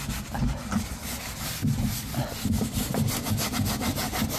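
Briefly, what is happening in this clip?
Oil drainer being wiped clean.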